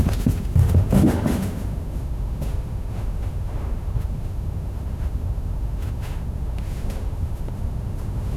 Athens, Greece-Velvendou - Afrodite looking for cats in the middleof the night...!!
Recorded with a Roland R-05.
Without an external micro.